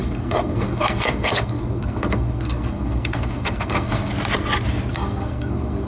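Small clicks and taps of hands and the phone being handled around a car's under-hood fuse box and battery terminal wiring. A quick cluster of clicks about half a second in is the loudest, with scattered single ticks after it, all over a steady low hum.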